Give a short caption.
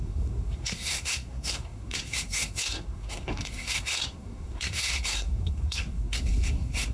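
A dozen or so short scratchy, rustling strokes from raw shredded carrot being handled over a plastic mixing bowl, with a few small clicks among them.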